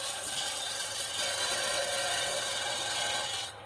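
Table-mounted circular saw ripping lengthwise through a thick block of wood, a steady loud cutting noise over the hum of the saw's motor. The cutting noise stops abruptly about three and a half seconds in, leaving the motor running.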